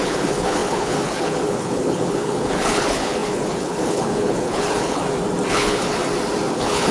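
A D53K CNC radial-axial ring rolling mill running as it rolls a red-hot metal ring. It makes a steady mechanical rumble with a held hum, and several short hissing surges a second or two apart.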